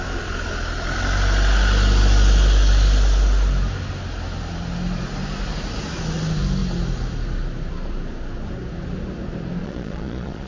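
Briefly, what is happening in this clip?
A car passing close by on a narrow street.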